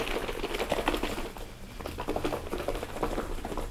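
Lidded plastic container of chia seeds and almond milk shaken hard by hand: quick, continuous sloshing and pattering of the liquid against the lid and walls.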